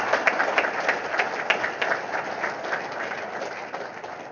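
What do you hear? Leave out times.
Audience applauding.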